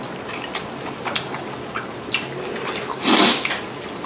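A man chewing a mouthful of braised pork rib, with faint wet mouth sounds and small clicks. Near the end there is one short, louder breathy noise.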